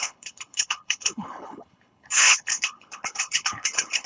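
Aerosol can of WD-40 Specialist contact cleaner spraying: a faint hiss a little over a second in, then a short, louder hiss about two and a half seconds in. Rapid, irregular ticking runs underneath.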